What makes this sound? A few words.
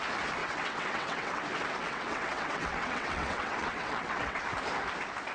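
applause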